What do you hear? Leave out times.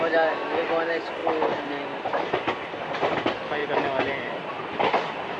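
Indian Railways express coach running on track, heard from the open coach doorway: a steady rolling rumble broken by many sharp, irregular clacks as the wheels cross rail joints and the points of a station yard.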